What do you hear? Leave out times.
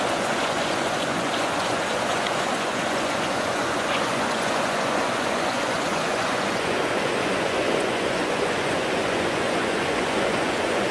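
Shallow rocky stream flowing, a steady rush of water.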